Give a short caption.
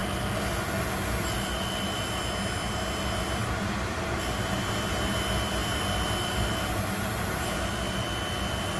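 Boyar Schultz Challenger Deluxe surface grinder running, its wheel taking a light half-thousandth cut on a steel workpiece while the table is hand-cranked back and forth. A steady machine hum throughout.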